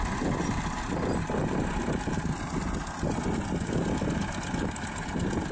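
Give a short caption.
Massey Ferguson 240 tractor's three-cylinder diesel engine running near idle, its level rising and falling.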